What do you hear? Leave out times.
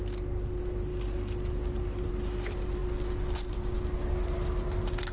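Food-stall work sounds: a steady equipment hum with low rumble under it, and many scattered clicks and knocks of handling and utensils.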